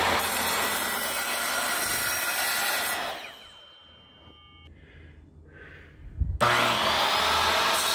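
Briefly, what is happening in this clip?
Electric miter saw starting up and crosscutting an oak pallet board.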